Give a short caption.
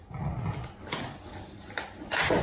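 Dogs squabbling over treats: a few short noisy sniffs or snorts.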